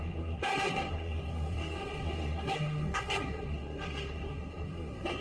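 Military trucks and an armored vehicle driving past with a steady low engine rumble, while a vehicle horn sounds in repeated short toots, about six bursts, the longest near the end.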